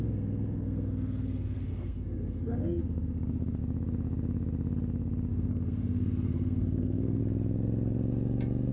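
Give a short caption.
Yamaha Ténéré 700's parallel-twin engine running at low speed.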